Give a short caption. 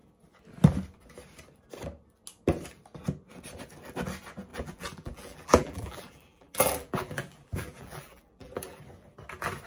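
Scissors cutting through packing tape on a cardboard shipping box, with scraping and irregular knocks of the cardboard as the box is handled and its flaps pulled open.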